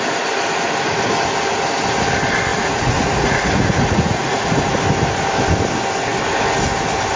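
Bench belt-and-disc sander running steadily with a constant motor hum, while a wooden wall panel is pressed edge-down on the moving belt to sand it down.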